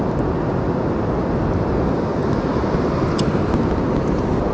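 Steady outdoor noise of wind and surf on an ocean pier, an even rumble and hiss with no distinct events.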